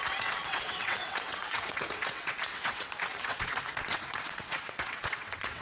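Concert audience applauding: many separate, irregular hand claps.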